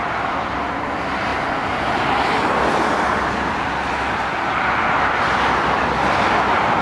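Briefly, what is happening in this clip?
Motorway traffic passing below.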